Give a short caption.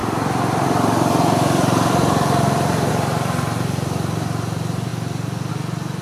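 A motor vehicle passing by.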